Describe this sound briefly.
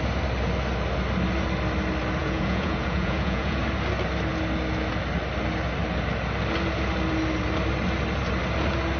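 Komatsu crawler excavator's diesel engine running steadily while it digs soil.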